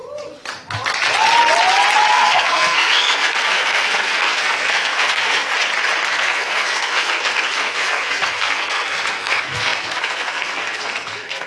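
Audience applauding, starting about half a second in and fading near the end, with a couple of voices calling out about one and a half seconds in.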